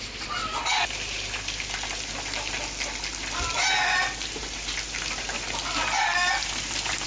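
Chickens calling three times, each call short and pitched, over the steady sizzle of chicken pieces and a festival dumpling deep-frying in hot oil.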